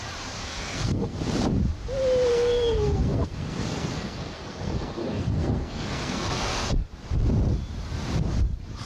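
Wind rushing over the microphone of a Slingshot ride capsule as it swings through the air, coming and going in gusts. About two seconds in there is a brief falling tone lasting just over a second.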